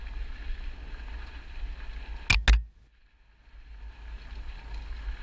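Mountain bike rolling fast down a dirt trail: steady rolling and wind noise with rattling, broken by two sharp, loud knocks about two seconds in, after which the sound drops almost to nothing for about a second before the rolling noise returns.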